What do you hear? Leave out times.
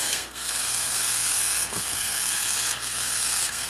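Battery-powered toy motor and plastic gear train of a motorized building-block spider (Lepin 24010, a Lego Monster Dino clone) running steadily as it walks.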